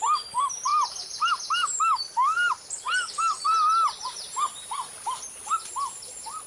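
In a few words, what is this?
bird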